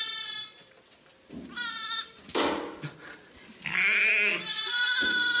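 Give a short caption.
Herdwick sheep bleating: new lambs give a string of high-pitched bleats, mixed with a few deeper ewe bleats.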